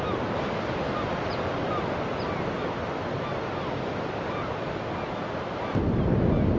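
Small waves washing onto a sandy beach, a steady hiss of surf. About five and a half seconds in it changes abruptly to louder, low gusting wind buffeting the microphone.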